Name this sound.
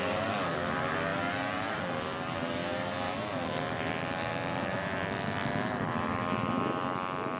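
motorcycle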